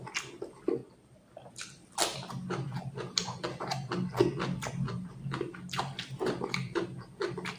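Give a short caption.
Close-miked wet chewing and lip-smacking of curried chicken liver and rice, a dense run of sharp mouth clicks.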